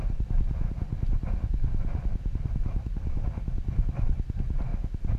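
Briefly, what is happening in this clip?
Footsteps of a walker on a dirt path, a run of repeated thuds, over a steady low rumble on the microphone.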